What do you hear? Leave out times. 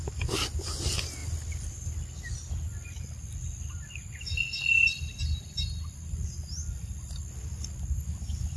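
Outdoor ambience: a steady high insect drone.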